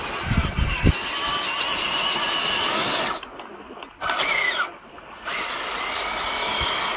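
Traxxas Summit RC truck's electric brushless motor (a 1580 Kv Neu 1717) whining as the truck drives on sand, its pitch rising and falling with the throttle. The whine drops off twice briefly around the middle.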